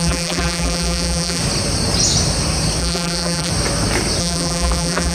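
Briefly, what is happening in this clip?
Steady high-pitched chorus of insects, with scattered short chirps and clicks over it and a low hum underneath for much of the time.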